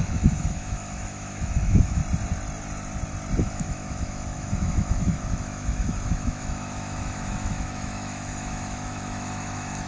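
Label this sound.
power sprayer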